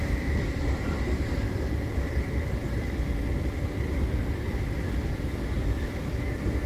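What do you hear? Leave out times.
Running noise inside an E531-series unpowered trailer car (SaHa E531) travelling at speed: a steady rumble of wheels on rail that grows slightly louder.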